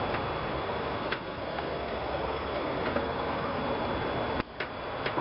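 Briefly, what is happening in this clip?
Wind blowing through concrete roof tiles, heard from inside the attic as a steady rushing hiss.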